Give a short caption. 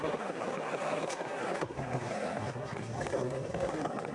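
Skateboard wheels rolling over paving stones and concrete, broken by sharp clacks of the board popping and landing tricks.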